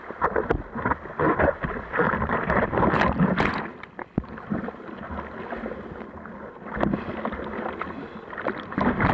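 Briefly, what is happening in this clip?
Sea water splashing and rushing over an action camera at water level on a surfboard as the surfer paddles through broken waves.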